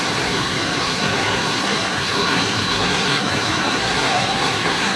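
PET sheet extrusion line running: a steady, even mechanical rush with a faint high whine.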